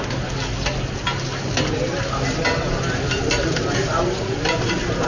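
Quail eggs sizzling on a large flat iron griddle, with a metal spatula and knife clinking and scraping against the griddle's surface every second or so.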